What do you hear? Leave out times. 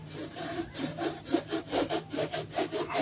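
Knife blade sawing through a drop ceiling tile in quick, faint scraping strokes.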